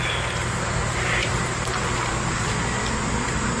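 A steel ball-bearing drawer glide rail being slid open by hand: a faint metal sliding sound with a few light clicks about one and a half to two seconds in.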